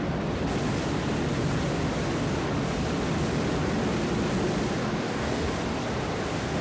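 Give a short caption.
Canister vacuum cleaner switched on.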